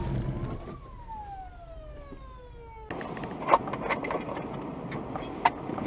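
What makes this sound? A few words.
siren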